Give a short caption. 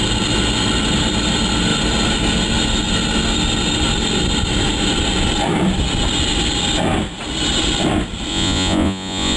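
BR Standard Class 4MT steam locomotive 76084 moving past with its train: a loud, steady rush of steam and running noise.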